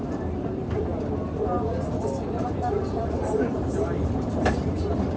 Av. Ayacucho, Medellín, Antioquia, Colombia - Viaje en travía entre san josé y buenos aires
Sonido ambiente de una viaje en travía entre san josé y buenos aires.
Coordenadas: 6°14'50.6"N+75°33'55.7"W
Sonido tónico: voces hablando, sonido de tranvía (motor).
Señales sonoras: niño cantando, celular sonando, puertas abriendo y cerrando, señal de abrir y cerrar puertas.
Grabado a la altura de 1.60 metros
Tiempo de audio: 7 minutos con 43 segundos.
Grabado por Stiven López, Isabel Mendoza, Juan José González y Manuela Gallego con micrófono de celular estéreo.